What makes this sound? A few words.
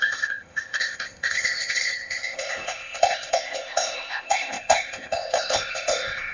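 cowbell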